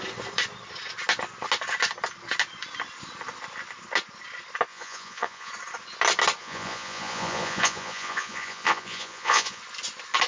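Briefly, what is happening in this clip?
Wooden boards being handled on a wooden workbench.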